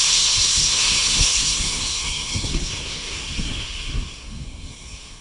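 Steam locomotive venting steam: a loud hiss that fades from about two seconds in and has mostly died away near the end.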